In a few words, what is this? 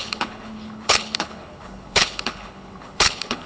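airsoft pistol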